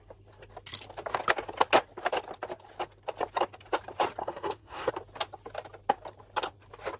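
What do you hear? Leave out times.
Hands and a screwdriver working on a split air-conditioner's indoor unit: irregular clicks, knocks and scrapes of plastic and metal parts as screws are undone and the cross-flow blower wheel and fan motor are taken out.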